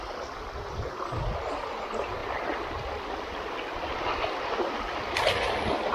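Steady rush of flowing water, the river current around a kayak, with a few low bumps and one brief sharp sound about five seconds in.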